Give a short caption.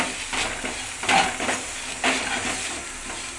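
Wooden spatula stirring and scraping sautéing onions and tomato around a non-stick kadai in repeated strokes, over a faint sizzle of frying.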